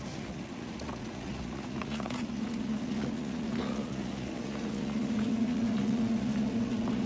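Steady low machine hum from a small factory's running machinery, growing louder partway through, with a second, higher tone joining it about halfway.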